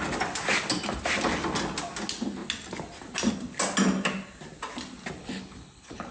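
Irregular clicks, knocks and rattles of welding cables being uncoiled and handled at a Lincoln Electric welder, with a cluster of louder knocks a little before the middle.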